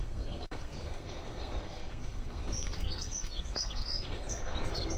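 Cattle grazing: short tearing and crunching clicks of grass being pulled and chewed over a low rumble. Small birds chirp from about halfway through, and the sound drops out for an instant about half a second in.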